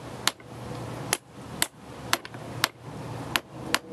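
Sharp metal-on-metal hammer taps, about two a second, driving a new pitman arm down onto the splined sector shaft of a steering gearbox.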